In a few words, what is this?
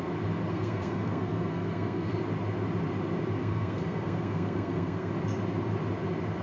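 spatula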